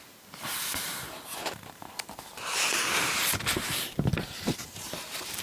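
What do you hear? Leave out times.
Ballpoint pen writing on notebook paper in quick short strokes.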